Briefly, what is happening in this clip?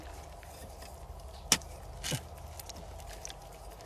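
A metal-bladed digging tool striking and breaking hard, dry, cracked mud, with about half a dozen sharp strikes at irregular intervals.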